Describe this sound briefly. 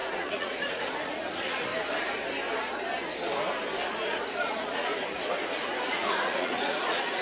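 Many overlapping voices of a church congregation chatting at once as people greet each other, a continuous babble that fills the sanctuary.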